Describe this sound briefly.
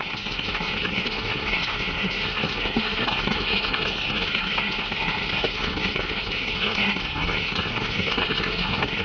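Water pouring steadily from the inlet of a top-loading washing machine into its drum as the machine fills for a wash.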